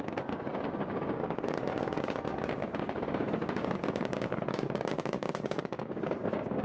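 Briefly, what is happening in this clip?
Space Shuttle Atlantis's solid rocket boosters and main engines during launch, heard from miles off. A loud, continuous crackling roar as the shuttle climbs.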